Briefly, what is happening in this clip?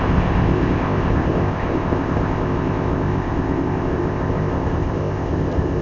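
Airbus A300-600R's two turbofan engines at takeoff power.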